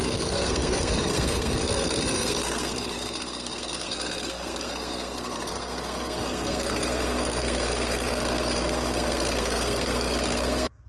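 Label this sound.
string trimmer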